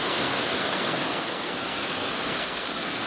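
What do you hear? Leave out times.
Heavy storm rain falling steadily, a loud even hiss with no break.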